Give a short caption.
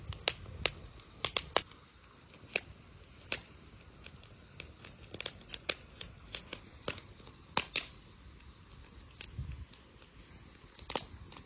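Insects, crickets by their sound, trilling in one steady high tone.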